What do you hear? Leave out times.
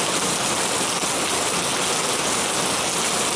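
Heavy rain falling steadily: a dense, even hiss with scattered ticks of single drops striking a surface.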